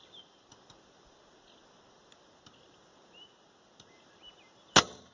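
One shot from a .357 FX Impact MkII PCP air rifle about four and a half seconds in: a sharp crack, followed about half a second later by a fainter thwack of the 68 grain hybrid slug striking a ground squirrel.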